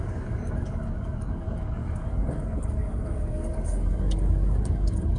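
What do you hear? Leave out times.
Steady road rumble and engine hum heard from inside a moving car, the engine tone rising as it gathers speed.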